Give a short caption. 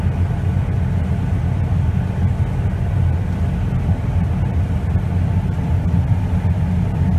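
John Deere S690 combine harvesters running while cutting wheat: a steady, loud, low machinery rumble of engine and threshing works, with a faint whine on top.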